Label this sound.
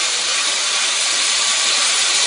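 angle grinder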